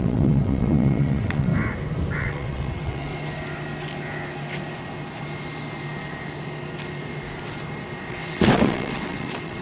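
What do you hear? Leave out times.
Airbus A320's IAE V2500 turbofans running at low power on the runway, a steady hum with a high whine.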